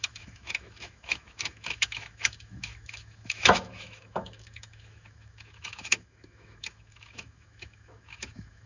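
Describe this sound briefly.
Hands fitting a line and its fitting on a truck's steel frame rail.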